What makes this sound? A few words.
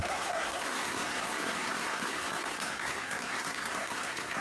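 applause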